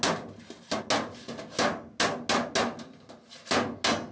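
Steel hammer striking the lock seam on the edge of a sheet-metal cooler tray to close it: a steady run of sharp metallic blows, about three a second, with a short pause a little past three seconds in.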